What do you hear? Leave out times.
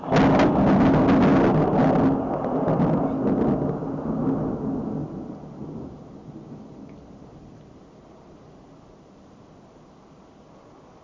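Thunder from nearby lightning strikes.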